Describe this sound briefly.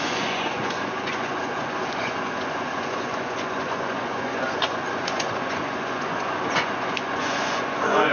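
Parked coach idling with a steady hum.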